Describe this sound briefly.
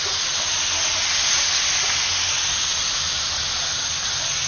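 Gravity-feed compressed-air spray gun hissing steadily as it sprays finish across a tabletop, its tone shifting as the gun sweeps back and forth.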